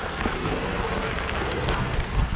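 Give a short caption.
Wind buffeting the microphone and heavy rain, with tyres hissing over wet road, recorded while riding an electric scooter through a downpour.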